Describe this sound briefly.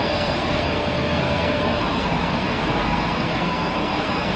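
Steady factory-hall machinery noise and hum, with a few faint held tones.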